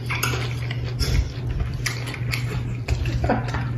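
Loud, deliberately exaggerated open-mouth chewing and lip smacking: an uneven run of wet smacks and small crunches.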